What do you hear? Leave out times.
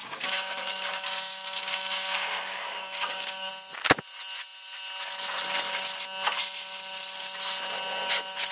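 Robust wood lathe running with a steady whine while a turning tool cuts the spinning wooden blank, giving a rushing hiss of shavings. The sound jumps abruptly several times, with two brief dropouts, where the footage is cut between takes.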